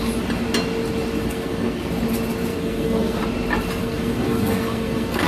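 Steady low hum of kitchen machinery, with a few faint clicks from hands handling meat and plates, and one louder knock about five seconds in.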